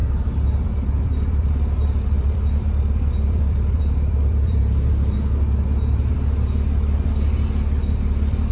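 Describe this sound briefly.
Volvo B7TL double-decker bus's six-cylinder diesel engine and ZF automatic gearbox running under way with a steady low drone, heard from inside the passenger saloon.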